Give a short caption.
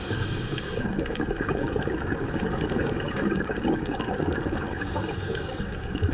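Scuba regulator breathing heard underwater.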